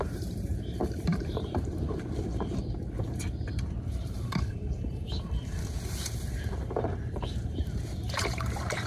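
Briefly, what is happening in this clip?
Hands sloshing and splashing in shallow paddy water.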